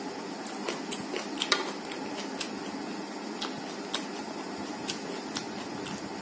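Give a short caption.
Fingers tearing thin rumali roti and scooping tarka on a plate: soft tearing and squishing with scattered small clicks and taps.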